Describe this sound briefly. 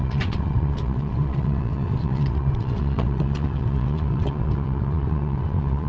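Steady cabin noise inside a parked Boeing 737-800: a low rumbling hum of the air supply with a faint steady whine, scattered with small clicks and paper rustles as the seat-pocket safety card is handled.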